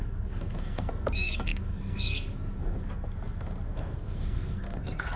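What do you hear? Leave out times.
Small boat under way on the water.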